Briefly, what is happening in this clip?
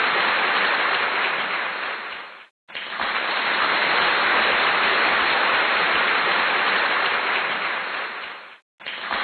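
Steady, even hiss like rain or static, with no tones or rhythm.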